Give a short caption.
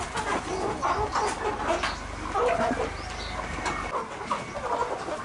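A large flock of desi hens and roosters clucking and calling over one another, many short overlapping calls.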